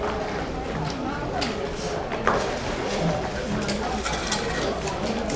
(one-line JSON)
{"title": "Osaka, Osaka Castle area, Hōkoku Shrine - Shintō believers at the shrine", "date": "2013-03-30 18:38:00", "description": "each person walks up to the entrance, throws a coin into a box, claps twice, bows and in silence makes a humble request or expresses gratitude at the shrine resident.", "latitude": "34.68", "longitude": "135.53", "altitude": "30", "timezone": "Asia/Tokyo"}